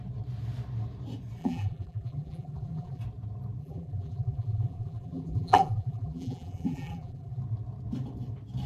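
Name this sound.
cookware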